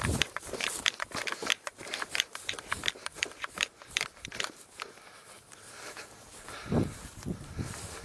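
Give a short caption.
Footsteps and rustling through dry grass.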